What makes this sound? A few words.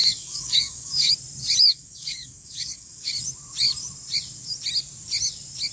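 bulbul chicks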